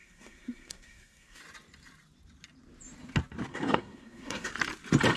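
Handling a just-landed crappie: a few sharp clicks near the start, then louder scraping and splashing bursts through the second half.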